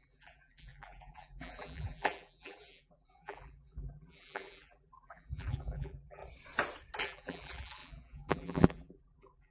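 Scattered light clicks, taps and knocks of hands working on a motorcycle's parts around the fuel tank and handlebar, with a few sharper knocks in the second half. No engine is running.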